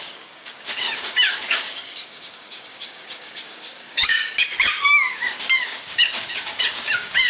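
Three-month-old pug puppy whining and yelping in short, high-pitched cries as it protests being shut in a wire crate, with sharp knocks on the crate as it paws and bites at the bars. A few cries early on, a quieter stretch, then from about halfway two loud knocks and a rapid string of cries.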